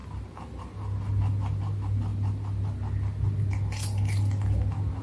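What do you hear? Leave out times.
Rabbit chewing a crisp slice of green-skinned fruit or vegetable.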